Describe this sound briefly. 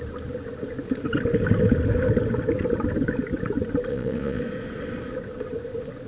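Scuba diver's regulator breathing heard underwater. Each breath is a short hiss on the inhale.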